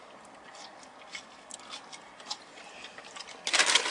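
Chewing and small wet mouth clicks of people eating fried food. A brief louder burst of noise comes near the end.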